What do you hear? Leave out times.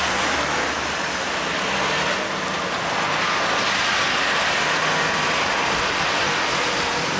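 City street traffic: cars passing by.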